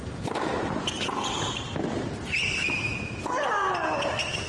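Tennis ball being struck with rackets in a rally on a hard court: a sharp hit or bounce about every second. Tennis shoes squeak briefly on the court around the middle, and near the end a voice slides down in pitch.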